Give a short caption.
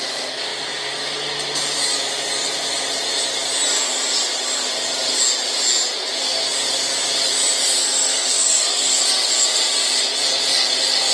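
Angle grinder abrading rust off a steel pipe, a continuous high-pitched grinding over the steady whine of the motor.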